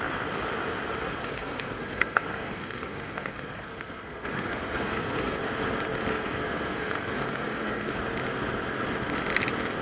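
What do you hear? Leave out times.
Motorcycle engine running steadily with wind and road noise, heard from the moving bike.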